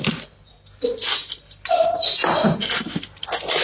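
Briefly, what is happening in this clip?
A plastic scoop digging through dry dog kibble in a plastic bin, the pellets rattling and rustling in irregular clatters.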